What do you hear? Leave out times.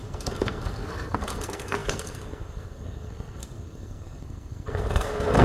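Mountain bike riding dirt singletrack, with light rattling and rapid ticking from the bike.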